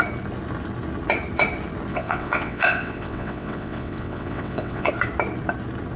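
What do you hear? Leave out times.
Wooden spoon knocking and scraping against a glass bowl in several clusters of sharp, briefly ringing taps as crumbled soaked pecans are knocked out into a skillet. A low sizzle of peppers and onions sautéing runs underneath.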